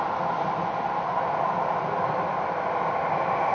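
Jakarta MRT electric train pulling into an elevated station platform: a steady, even running noise with no sudden sounds.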